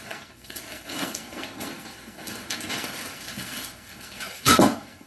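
Rustling as a foam-dart blaster is handled, then a single sharp pop about four and a half seconds in as the Nerf blaster fires a dart, with a faint click just after.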